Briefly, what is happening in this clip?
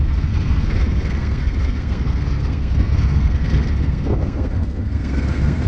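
1938 Ford rat rod truck driving, heard from inside the cab: a steady engine drone with road and wind noise.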